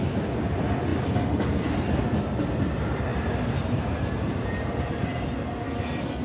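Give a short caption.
Long freight train of autorack cars rolling past close by: a steady rumble of steel wheels on rail.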